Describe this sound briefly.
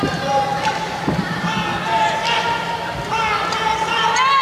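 Arena crowd at a badminton match: scattered spectators calling out.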